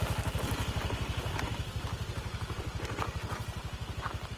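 Small motorcycle engine running with an even, rapid low thudding that fades steadily as the bike rides away down a dirt track, with a few faint ticks and rattles.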